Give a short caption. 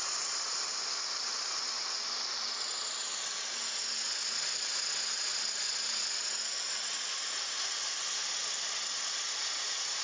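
Steady loud hiss of compressed air jetting from a nozzle and venturi into a small fan.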